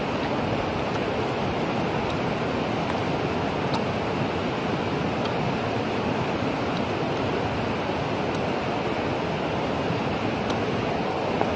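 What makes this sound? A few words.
rushing noise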